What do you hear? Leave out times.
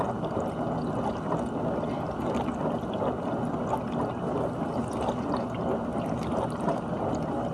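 GE dishwasher running through its wash cycle: a steady churn of water spraying and sloshing inside the tub over a low, even hum.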